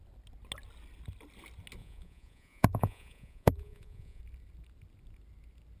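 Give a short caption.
Water splashing and knocking against a waterproof camera as it moves through choppy water at the surface.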